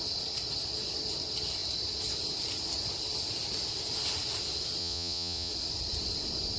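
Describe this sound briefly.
Steady high-pitched chorus of insects trilling continuously.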